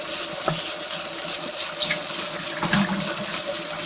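Grated fresh coconut sizzling as it roasts in hot ghee in a pan, with a spatula stirring and scraping through it a few times.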